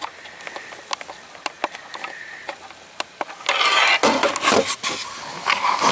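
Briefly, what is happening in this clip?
Camera handling noise: the microphone being rubbed and knocked against clothing.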